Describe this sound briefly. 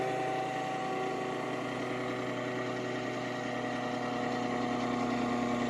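Montgomery Ward electric cream separator's motor and spinning bowl running with a steady mechanical hum and whine.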